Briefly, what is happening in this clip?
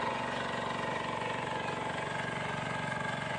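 A 9 hp walk-behind power tiller's air-cooled engine running steadily under load while its rotary tines churn through the soil, its pitch wavering slightly.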